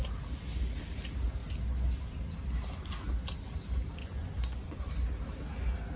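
Close-up chewing: scattered crisp clicks and crunches as cucumber and rice are eaten, over a steady low rumble.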